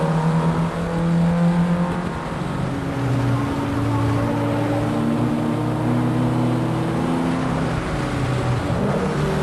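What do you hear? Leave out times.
Onboard sound of a VW Rabbit race car's engine at racing speed, loud throughout, its note climbing, holding and dropping in steps through gear changes, braking and acceleration.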